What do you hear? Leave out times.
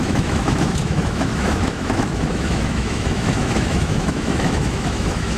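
Land Rover Defender driving along a rough dirt track, heard from inside the cab: steady engine drone mixed with tyre noise and jolting knocks from the body over the uneven ground.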